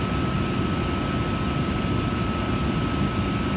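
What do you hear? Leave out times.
Sydney Trains double-deck electric train standing at the platform with a steady low hum and rumble from its onboard equipment.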